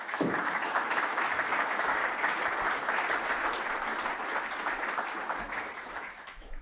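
Audience applauding, a dense patter of many hands clapping that begins at once and fades out near the end.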